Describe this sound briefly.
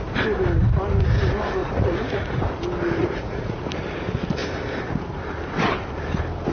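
Footsteps and the dog's movement in snow while walking on a leash, with scattered knocks and handling noise, and faint voices in the background.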